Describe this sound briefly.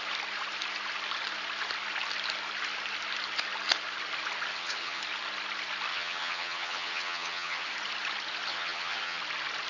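River water running steadily, a continuous rushing hiss, with a few short clicks standing out.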